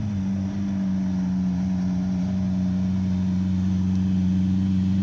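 Lamborghini Aventador Roadster's V12 engine at low revs as the car rolls slowly past, a steady engine note that grows slowly louder as it comes closer.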